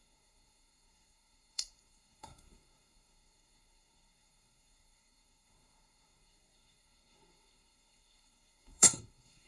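Small metal jewellery pliers clicking against jump rings and findings: a sharp click a little after one and a half seconds in, another just under a second later, and a louder cluster of clinks near the end.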